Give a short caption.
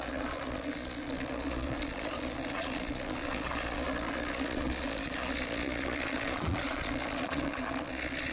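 Skateboard wheels rolling over a rough gravel and asphalt path.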